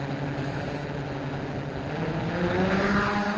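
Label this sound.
drone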